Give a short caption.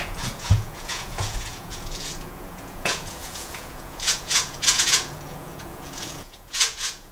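Handling noises.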